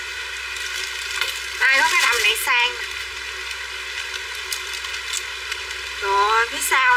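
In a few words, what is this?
hiss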